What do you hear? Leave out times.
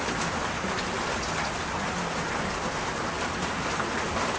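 Steady rain falling, an even, unbroken hiss with no let-up.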